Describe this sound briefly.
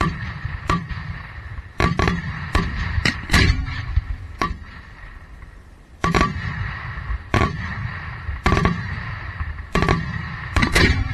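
Daytime fireworks shells firing from ground mortar tubes close by and going off with loud, sharp bangs at irregular intervals.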